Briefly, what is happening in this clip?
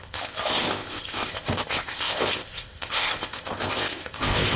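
Doll packaging being unwrapped by hand: wrapping crinkling and tearing.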